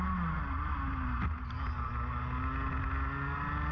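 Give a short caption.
Race car engine heard onboard.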